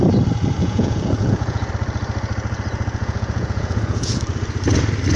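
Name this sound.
ATV engine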